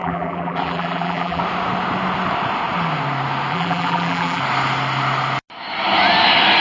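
Steady rumble of jet aircraft and passing road traffic, with a low engine tone that drops in pitch about two and a half seconds in. Near the end the sound cuts out for a moment, then the louder jet noise of an Airbus A300-600 freighter on approach rises.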